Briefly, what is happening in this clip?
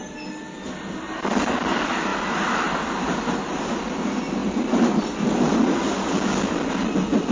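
Interior running sound of a Keio 7000 series motor car with field-chopper control.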